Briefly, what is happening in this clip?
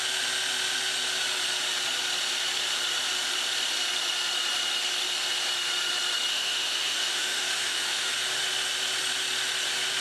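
Small bench belt sander running steadily while a steel knife blade made from a saw blade is ground against the belt: a loud, even hiss of abrasive on steel over the motor's whine, which shifts slightly in pitch now and then.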